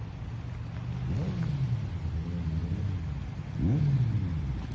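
A vehicle engine idling and revved in two quick blips, the first about a second in and a louder one about three and a half seconds in, each rising sharply in pitch and dropping back.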